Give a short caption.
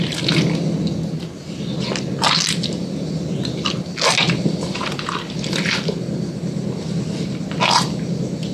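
Soaked Purbasari red antibacterial bar soap, gone soft and mushy, being squeezed and mashed between wet hands in sudsy water: wet squelching with many sharp crackling pops.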